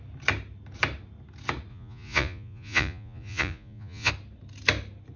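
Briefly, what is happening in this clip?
Knife slicing a courgette into rounds on a wooden cutting board.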